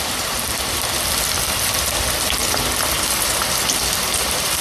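Breaded dill pickle chips deep-frying in hot oil in a steel fry basket, the oil bubbling and crackling steadily. A brief high click comes about halfway through.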